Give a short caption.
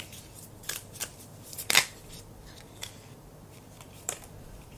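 A deck of tarot cards being shuffled by hand: irregular soft slaps and snaps of cards against each other.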